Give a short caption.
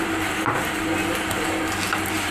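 Metal spoon clinking and tapping against a sauce bowl and a plate while sauce is scooped and spread on flatbread.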